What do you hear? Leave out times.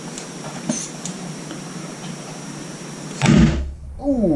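Softwood pine planks straining under a pump wedge's air bag, with a few faint ticks.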